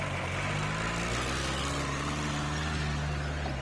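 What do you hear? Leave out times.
An off-road 4x4's engine running with its revs falling and rising several times, under a steady rushing noise.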